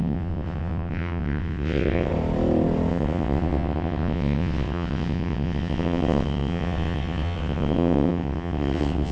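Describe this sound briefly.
Dirt bike engine being ridden hard around a motocross track, its pitch repeatedly rising and falling as the throttle opens and shuts through the turns and jumps, over a steady rumble of wind and chassis noise.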